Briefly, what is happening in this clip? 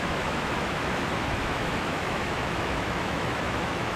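Steady rain falling during a thunderstorm, an even hiss that holds at one level throughout.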